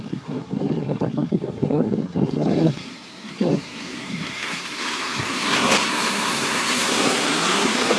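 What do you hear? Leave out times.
Four-door Jeep Wrangler driving through a mud pit.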